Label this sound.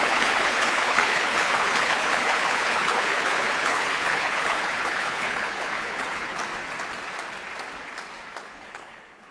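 audience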